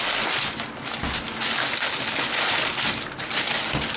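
Thin plastic carrier bag rustling and crinkling in irregular bursts as hands pull open a takeout bag, with a soft thump near the end.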